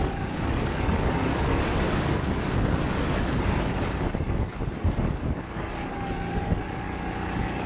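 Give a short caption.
Racing kart engine heard onboard at speed, its pitch rising and falling repeatedly as the driver accelerates out of corners and lifts for the next.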